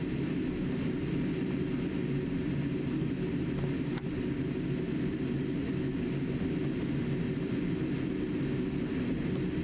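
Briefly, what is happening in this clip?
Cabin noise of a Boeing 787-8 taxiing after landing: a steady low drone from the idling engines and cabin air, heard from a window seat inside the cabin.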